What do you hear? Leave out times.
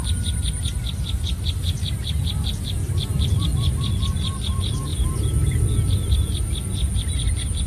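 Outdoor ambience: insects keep up a steady high drone and a fast pulsing trill over a low rumble.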